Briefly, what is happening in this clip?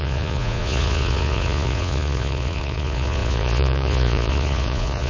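David Brown 995 tractor's three-cylinder diesel engine working hard, its revs rising and falling several times as it hauls a loaded firewood trailer through deep mud.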